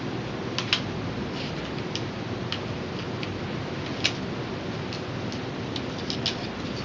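Craft knife blade cutting through flattened barley straw on a cutting mat: scattered small, irregular clicks and ticks as the blade snaps through the straw fibres, the sharpest about four seconds in, over a steady faint hiss.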